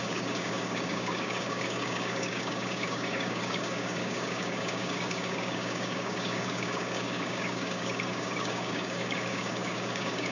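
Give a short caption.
Water trickling steadily in a saltwater aquarium, over a steady low hum.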